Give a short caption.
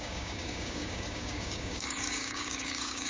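Water-fed expanding-drum sander running steadily.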